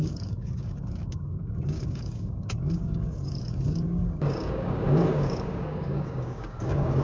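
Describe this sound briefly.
Turbocharged Pontiac Fiero engine starting.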